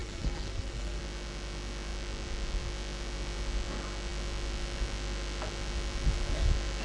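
Steady electrical hum and hiss from the mosque's sound system, with two soft knocks at the start and a brief dropout near the end.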